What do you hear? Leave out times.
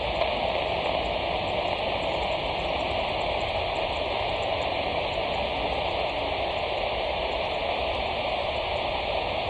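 Steady hiss of radio static from an air traffic control radio feed, with the channel open between transmissions.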